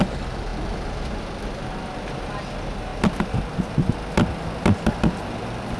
Sound effects > Human sounds and actions
20250326 PlOrfila Humans Traffic Commerce Chaotic Energetic
Chaotic, Commerce, Energetic, Humans, Traffic